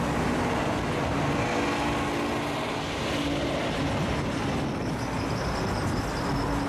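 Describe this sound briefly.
Steady outdoor noise: wind on the microphone over road traffic.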